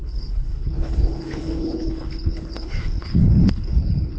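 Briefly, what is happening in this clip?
Footsteps on dry ground and debris, with scattered knocks and clicks, under a steady high-pitched insect buzz.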